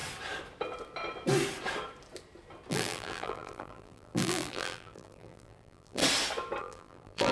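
A lifter's forceful, hissing breaths, six of them at about one every second and a half, in time with the reps of a heavy shoulder press. The last, near the end, is the loudest.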